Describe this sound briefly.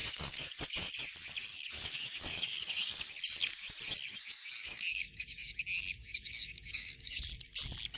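Continuous dense, high-pitched chirping from many animals at once.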